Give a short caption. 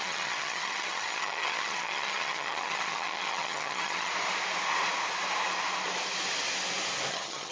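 Sanriku Railway diesel railcar running through a tunnel, heard from inside the car: a steady, loud noise of engine and wheels on rail.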